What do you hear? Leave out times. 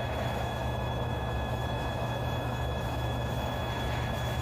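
Explore Scientific iEXOS-100 PMC-8 belt-driven equatorial mount slewing: a faint, steady motor whine made of several high tones.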